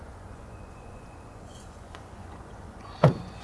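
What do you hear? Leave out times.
Steady low background rumble.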